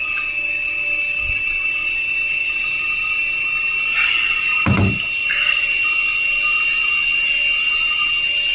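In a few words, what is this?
room noise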